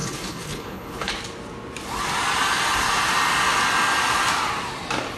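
Plastic squeegee pushed across 3M satin vinyl wrap film on a car door, a steady scraping hiss of about three seconds that starts about one and a half seconds in, as the film is pressed down and the air worked out from under it. A short click comes a little after one second.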